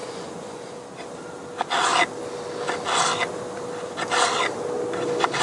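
Knife slicing through a peeled potato onto a wooden cutting board: four short rasping cuts, about one a second, starting about one and a half seconds in. A faint steady tone runs underneath.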